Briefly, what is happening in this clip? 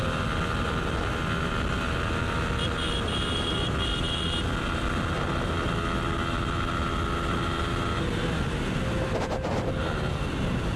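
TVS Apache RTR 4V's single-cylinder engine running hard at over 110 km/h during a top-speed run, its note shifting a few times as the throttle changes, under heavy wind rush on the microphone.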